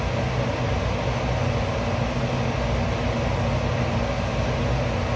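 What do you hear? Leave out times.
Steady mechanical hum with a low drone underneath, unchanging throughout.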